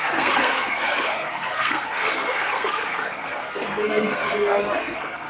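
Heavy typhoon rain falling steadily, an even hiss with no letup.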